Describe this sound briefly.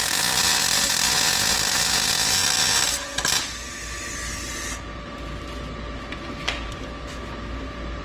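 MIG welding arc crackling and hissing steadily through one long weld bead on a steel bracket.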